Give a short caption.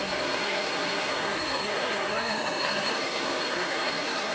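Hoover Spotless portable carpet spot cleaner switched on.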